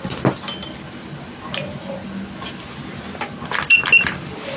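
Hioki IR4057 insulation tester giving two short high beeps about four seconds in as its test key is pressed to apply 1000 V DC to the pliers' handle. A sharp click about half a second in and a few fainter clicks come before it.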